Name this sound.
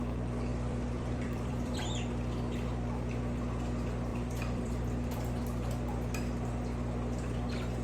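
budgerigar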